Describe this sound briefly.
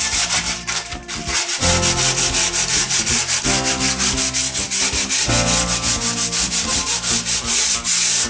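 Hand sanding of a scratch-built model railway carriage body: a sanding block rubbed back and forth in quick, even strokes.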